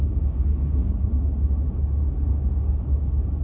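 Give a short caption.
Low, steady engine and road rumble heard from inside a car's cabin.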